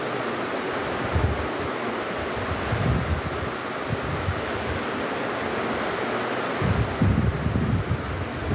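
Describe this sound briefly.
Wind on the camera microphone.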